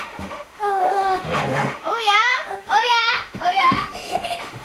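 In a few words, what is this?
child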